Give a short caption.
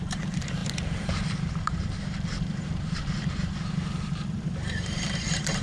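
Boat motor running steadily with a low hum, and a few scattered clicks and knocks over it.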